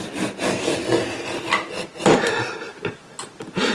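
X-Acto craft knife scraping and slicing through about 1/8-inch adhesive mounting board along a metal ruler, in uneven rasping strokes, with a sharp click a little over two seconds in.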